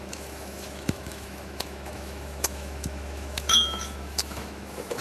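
Metal spoon scraping and clinking against a stainless steel mixing bowl while scooping sticky pudding mixture: scattered light clicks, and one brief metallic ring about three and a half seconds in.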